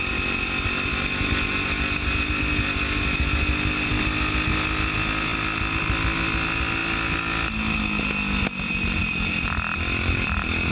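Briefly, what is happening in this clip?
Single-cylinder Briggs & Stratton flathead kart engine running at racing speed.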